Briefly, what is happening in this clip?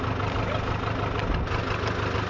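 Diesel engine of a Case backhoe loader running steadily, a loud low drone whose tone shifts a few times.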